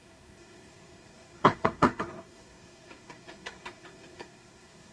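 A quick cluster of sharp knocks about one and a half seconds in, then a run of lighter taps, as the card is tapped against a plastic tray to knock excess white embossing powder off.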